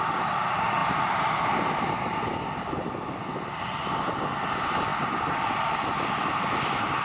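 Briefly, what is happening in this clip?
Canadair Challenger business jet's rear-mounted turbofan engines running at low power on the ground: a steady rush with a high whine.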